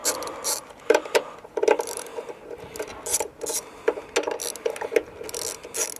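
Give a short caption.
Ratchet wrench clicking in short, uneven runs as it loosens the small nuts on a water-heater tank's element plate.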